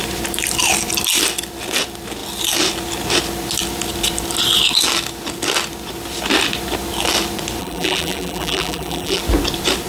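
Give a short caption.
Close-miked chewing of crunchy snack crackers.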